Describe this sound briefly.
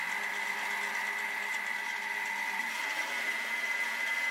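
Electric kitchen mixer motor running steadily with a high whine, mixing a dry chocolate cake batter of flour, sugar, cocoa and oil.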